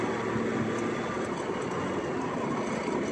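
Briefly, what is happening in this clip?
M106 mortar carrier's engine running as the tracked carrier drives along, its note rising and falling gently with the throttle. It runs without trouble, its fuel-system problems sorted out.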